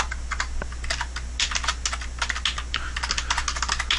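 Typing on a computer keyboard: a quick, uneven run of key clicks as a short database query is typed.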